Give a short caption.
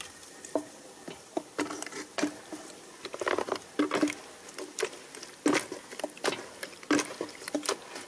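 Cooked tomato pulp being worked through a perforated metal sieve in a wooden box: irregular wet splats and squelches mixed with sharp knocks and clicks, with a few longer sloppy passes.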